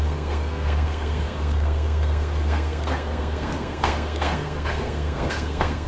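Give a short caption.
Indian Railways express train rolling out of a station, heard from the sleeper coach door: a steady low rumble with wheels clicking and clattering over rail joints and points.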